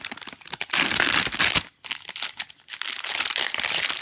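Metallized foil bag crinkling as it is handled and pulled open, in noisy bursts: a loud stretch about a second in, a brief pause, then more crinkling near the end.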